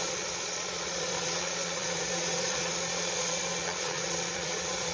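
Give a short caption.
Fiberpac 370B brash baler working on a Ponsse forwarder: the diesel engine and hydraulics run steadily under load with a wavering whine, while brash cracks and snaps sharply now and then as it is compressed into bundles.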